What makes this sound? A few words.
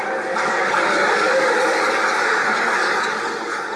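choir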